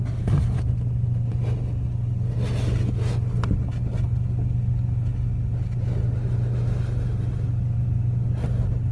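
A steady low hum, with a few brief rustles and scrapes of a handheld camera being moved, the sharpest a little under 4 seconds in.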